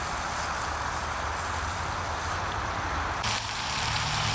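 Beef cubes sizzling steadily as they brown in a small pot over a canister gas stove, with a low rumble of freeway traffic underneath.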